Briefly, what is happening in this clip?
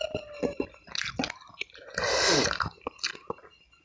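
Close-miked chewing of tender boiled chicken: a run of wet smacks and clicks from the mouth.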